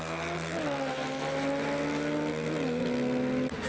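Drag-racing motorcycles at full throttle down the strip. The engine note climbs and drops back with an upshift about a second in and another near three seconds. The sound changes abruptly just before the end.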